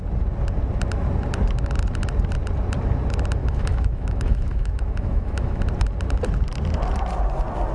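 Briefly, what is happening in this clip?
Car driving, heard through a dashcam.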